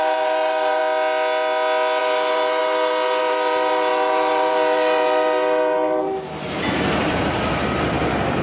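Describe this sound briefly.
Multi-note horn of a GE C40-8 (Dash 8-40C) locomotive leading a freight train.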